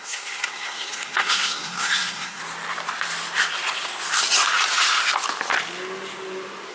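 Thin paper pages of a timetable booklet being flipped by hand: rustling with a few sharp paper snaps. It stops about six seconds in.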